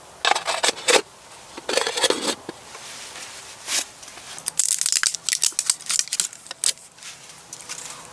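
Aluminium mess tin lid set down onto the tin, clanking and rattling against the rim in two short clusters about a second and two seconds in, as the whelks are covered to finish steaming. A single knock follows, then a rapid run of sharp clicks and rattles near the end.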